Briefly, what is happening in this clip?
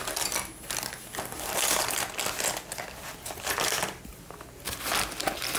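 Off-camera rummaging.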